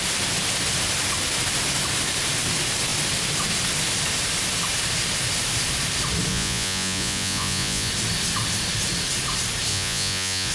環湖路一段, Daxi Dist., Taoyuan City - Cicada and bird sound
Cicada and bird sound, Traffic sound
Zoom H2nMS+XY
Taoyuan City, Taiwan, 9 August 2017, 18:05